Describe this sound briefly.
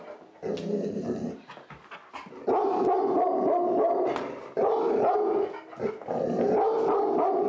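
Dog barking in rapid runs.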